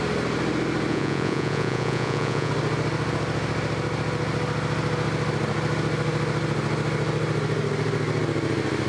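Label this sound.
motorcycle engine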